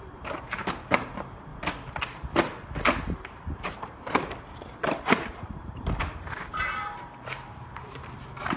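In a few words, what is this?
wooden shoes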